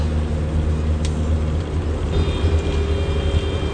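Steady low engine and road rumble heard from inside the cabin of a taxi van on the move, with a faint steady hum over it.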